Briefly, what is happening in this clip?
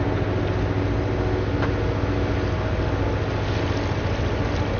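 Canal tour boat's engine running at a steady cruise, an even low drone with a constant hum.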